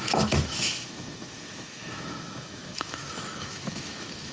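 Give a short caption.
Metal bar clamps being handled and tightened on a glued wooden box.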